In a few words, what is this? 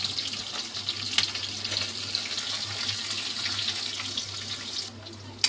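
frying onions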